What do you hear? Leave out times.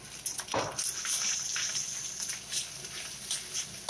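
Metal ladle clacking and scraping against a stainless-steel wok as egg and rice are stir-fried, over a steady sizzle.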